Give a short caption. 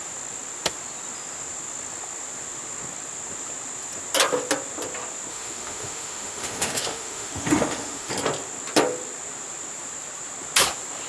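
A steady high-pitched insect drone, with sharp knocks of a hand tool striking.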